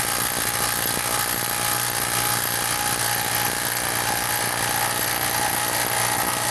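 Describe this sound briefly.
Hilti brushless cordless impact driver hammering steadily as it drives a 6-inch hex-head lag screw, via a socket, into a wood log round.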